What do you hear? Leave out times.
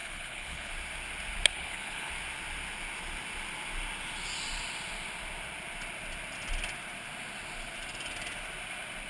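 Go-kart pulling out of the pit lane and driving onto the track, heard from a camera worn by the driver.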